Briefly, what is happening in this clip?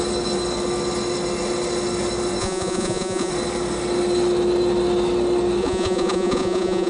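Rikon 10-326 band saw running steadily, its blade cutting through a block of compressed cork to rough out a duck-decoy body.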